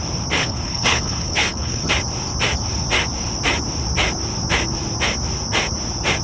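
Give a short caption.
Kapalbhati (fire breath).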